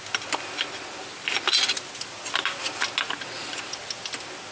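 Small sharp clicks and clinks of a screwdriver tightening the clamp screw on an angle grinder's metal wheel guard, mixed with handling of the grinder. The clicks are scattered and irregular, with the loudest cluster about one and a half seconds in.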